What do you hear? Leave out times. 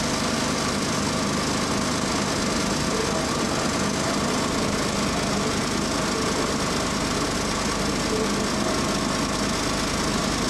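Aerial tramway machinery running steadily as the cabin comes down into the station: a constant mechanical hum with several steady tones over a broad rushing noise.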